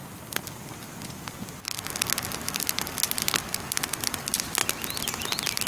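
Small fire of pine straw and sticks crackling: only a few faint snaps at first, then a dense, irregular run of sharp pops and snaps from about two seconds in.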